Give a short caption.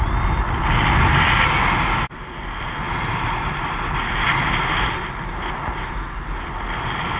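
Rushing airflow buffeting a helmet-mounted camera's microphone during paraglider flight.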